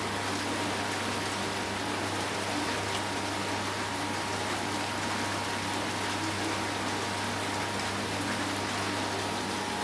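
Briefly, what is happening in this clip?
Whirlpool bathtub running, its jets churning the water into a steady foaming bubble.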